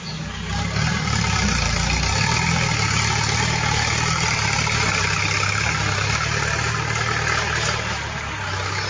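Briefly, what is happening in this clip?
Farm tractor engine running steadily as the tractor works the field.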